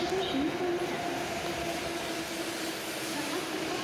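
E7-series shinkansen train moving slowly alongside the platform as it arrives: a steady rolling noise of wheels and running gear with a held, slightly wavering hum.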